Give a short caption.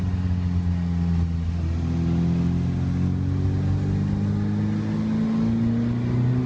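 Rover K-series-engined MG Midget running under way, heard from the open cockpit: the engine note climbs in pitch as the car accelerates, with several brief dips and drops where the driver lifts off or changes gear.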